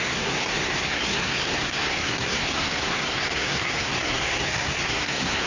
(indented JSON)
{
  "title": "göhren, strandpromenade: brunnen - the city, the country & me: fountain",
  "date": "2010-10-02 15:40:00",
  "description": "the city, the country & me: october 2, 2010",
  "latitude": "54.35",
  "longitude": "13.74",
  "altitude": "4",
  "timezone": "Europe/Berlin"
}